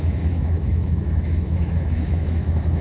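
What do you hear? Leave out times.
Outdoor ambience.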